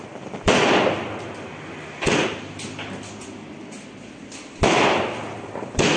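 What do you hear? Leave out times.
Multi-shot sky shot firework cake firing aerial shells one after another.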